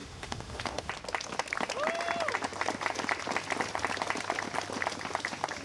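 Crowd applauding with many hands clapping outdoors, building up after about a second. A single short voice call rises and falls about one and a half seconds in.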